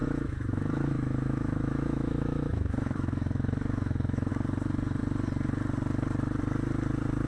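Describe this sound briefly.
Dirt bike engine running while the bike is ridden, steady for most of the time.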